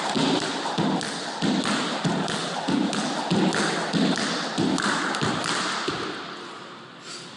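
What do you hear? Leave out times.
Jump rope doing double unders on a hard floor.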